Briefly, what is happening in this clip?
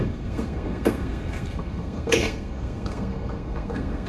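Irregular light clicks and knocks of metal parts inside a microwave oven being taken apart by hand.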